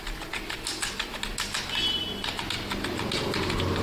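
Computer keyboard keys clicking in an irregular run of keystrokes as a line of text is typed.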